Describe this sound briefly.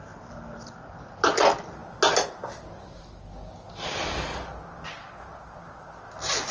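Plastic clothes hangers and peg hangers clacking against a metal drying rail as laundry is hung up: about fifteen sharp clicks and knocks at uneven intervals, over a low steady background noise.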